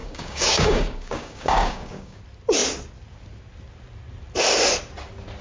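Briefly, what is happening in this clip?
A woman crying: a string of short sobs and gasping breaths, irregularly spaced, some of them breaking into a brief voiced whimper.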